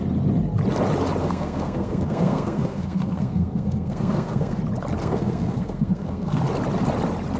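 Yamaha FX SVHO personal watercraft moving slowly at no-wake speed: a steady low engine drone, with water rushing around the hull that swells and fades every second or two.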